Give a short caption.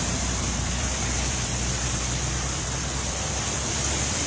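Floodwater rushing and surging along a street, a steady loud wash, with the engines of a truck and cars driving through the water.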